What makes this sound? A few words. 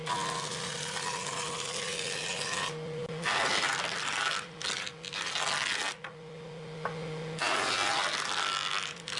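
jointer planer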